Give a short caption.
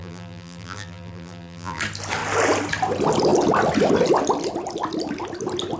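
A faint low hum.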